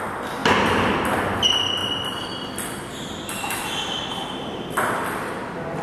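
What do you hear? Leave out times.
Table tennis ball being hit back and forth in rallies: quick runs of sharp ticks off the bats and bounces on the table, each with a short high ping, broken by brief pauses between points.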